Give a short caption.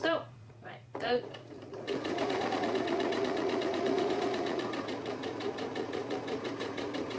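Janome electric sewing machine stitching fabric at a fast, steady rate.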